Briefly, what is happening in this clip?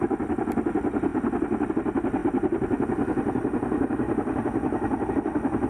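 Boeing CH-47 Chinook tandem-rotor helicopter coming in low and hovering to land, its twin rotors and turbine engines making a steady, rapidly pulsing rotor noise.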